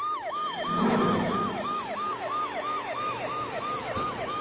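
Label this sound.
siren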